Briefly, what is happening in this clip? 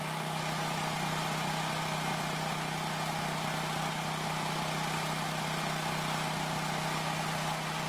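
Powerland portable natural gas generator running steadily on natural gas with an E3 spark plug fitted, an even engine hum that holds one speed throughout.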